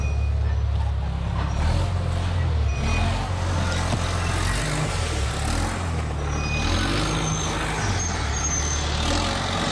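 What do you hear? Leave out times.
John Deere 450G crawler dozer's diesel engine running close by, its pitch stepping up and down as the load and throttle change.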